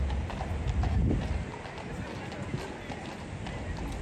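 Hooves of two police horses clip-clopping at a walk on a paved road, over a low rumble that swells about a second in and stops about one and a half seconds in.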